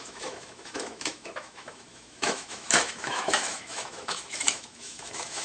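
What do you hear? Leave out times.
A cardboard toy box being opened and a hard plastic toy fire truck taken out of it: irregular rustling and scraping of cardboard, with many clattering clicks and knocks of plastic.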